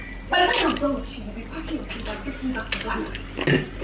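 Eating sounds while chewing goat head, with a short spoken phrase about half a second in. Two sharp clicks of dishes come in the second half.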